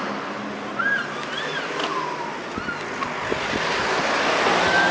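Steady street noise, a hiss of wind and road traffic that swells toward the end, with a few short high chirps.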